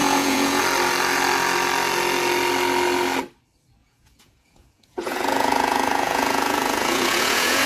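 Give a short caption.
Makita 18V cordless jigsaw running as it cuts around a hole in a black plastic waste-water tank, widening it by a couple of millimetres for a hatch. The motor hums steadily.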